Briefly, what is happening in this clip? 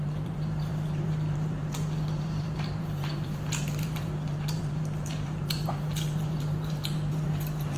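Close-up mouth and hand sounds of eating Argentine red prawns topped with minced garlic: wet chewing, biting and shell crackle as the prawns are bitten and pulled apart by hand, heard as scattered sharp clicks over a steady low hum.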